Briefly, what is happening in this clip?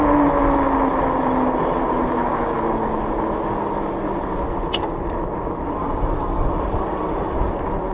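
The 26 × 4-inch fat tires of a Rad Rover e-bike hum as it rolls on pavement under a steady rushing noise. The hum falls slowly in pitch as the bike slows down.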